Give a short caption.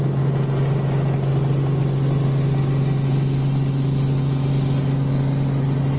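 Helicopter's engine and rotor drone heard inside the cabin: a loud, steady low hum with a faint high whine above it, unchanging throughout.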